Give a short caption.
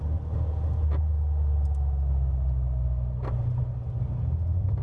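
Onboard sound of a Caterham Seven race car's four-cylinder engine running at low speed in a low gear. Its pitch rises several times as it picks up a little speed and drops back, with occasional sharp knocks.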